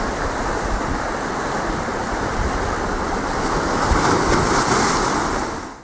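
Sea waves breaking and washing over shoreline rocks, with wind buffeting the microphone. A wave breaks a little louder about four seconds in, and the sound cuts off suddenly near the end.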